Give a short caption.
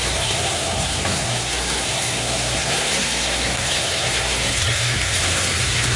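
Boneless, skinless chicken thighs sizzling steadily in a nonstick frying pan in their own rendered fat, with no oil. Sliced onion rings go into the pan on top of them.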